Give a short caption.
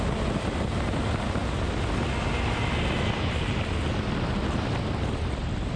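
A 1600cc race car's engine running hard at speed, buried under heavy wind noise on the microphone.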